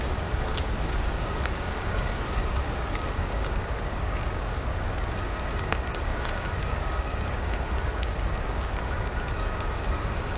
Tempelhofer Feld, Berlin, Deutschland - windy day at the poplars
an windy autumn day on the Tempelhof airfield, at the group of poplar trees.
(SD702, DPA4060)
18 November 2015, 13:25